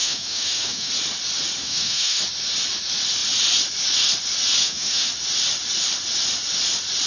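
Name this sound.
airbrush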